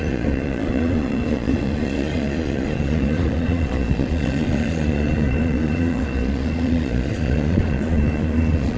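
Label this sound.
freight train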